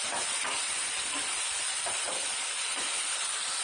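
Minced-meat masala sizzling in a nonstick frying pan as it is fried down, with a wooden spatula stirring and scraping through it in several irregular strokes over a steady frying hiss.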